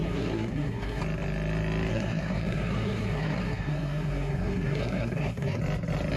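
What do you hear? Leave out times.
Engine of an old vehicle running steadily as it drives slowly, heard from inside the cab; the note turns uneven for a moment in the later part.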